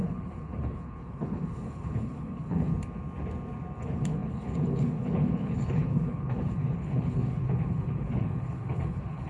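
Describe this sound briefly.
Inside the cabin of a Meitetsu 2000-series μSKY electric train running along the line: a steady low rumble of wheels on rail with scattered short clicks from the track, and faint steady and slowly gliding tones from the running gear.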